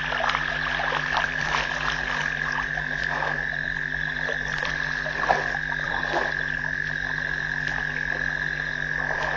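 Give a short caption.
A chorus of frogs calling.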